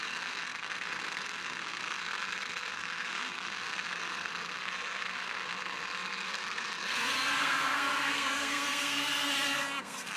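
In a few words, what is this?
snowmobile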